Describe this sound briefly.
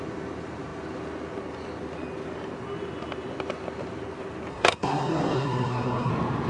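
Car engine and road rumble heard from inside a moving car, with faint voices now and then.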